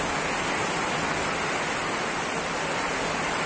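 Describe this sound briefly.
Heavy rain pouring down onto corrugated metal roofs and wet ground in strong wind.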